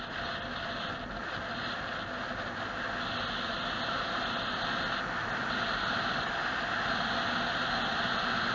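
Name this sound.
car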